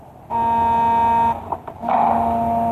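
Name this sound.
buzzer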